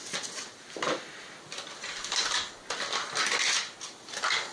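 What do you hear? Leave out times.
Paper instruction sheet rustling and crackling as it is unfolded, flipped over and handled, in irregular bursts.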